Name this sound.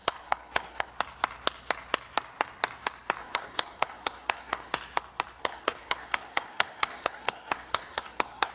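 hand clapping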